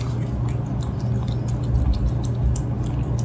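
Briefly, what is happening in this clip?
A cat chewing and lapping wet food from a ceramic bowl.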